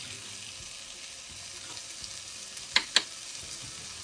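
Oil and pan juices sizzling steadily in a Lodge cast iron skillet. About three seconds in, a metal spoon clinks twice against the pan as it is laid in it.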